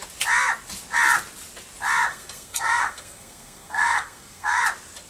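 A crow cawing seven times in short, evenly spaced caws, some falling in pairs.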